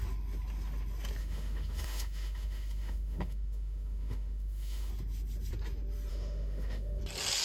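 Small handling sounds, rustling, light scrapes and clicks, as a person moves about and handles things in a campervan's cramped interior, over a steady low hum. Near the end the hum stops and there is one loud, brief swish.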